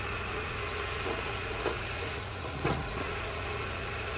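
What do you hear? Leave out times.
John Deere 810E forwarder's diesel engine running steadily while its hydraulic crane works, with sharp knocks of logs striking the load.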